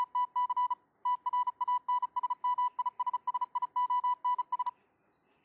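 Morse code beeps: a single steady tone keyed on and off in short and long beeps for about five seconds, with a brief pause about a second in, ending with a sharp click.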